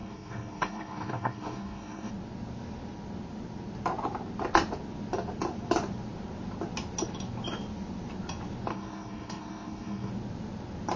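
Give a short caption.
Metal hold-down clamp parts and bolts clinking and scraping as a clamp is fitted and tightened on a CNC router's T-slot table: scattered single clicks and short clusters of clatter, over a faint steady hum.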